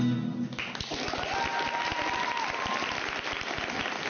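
A final strummed chord on an acoustic guitar rings briefly and dies away. About a second in, audience applause breaks out and carries on steadily.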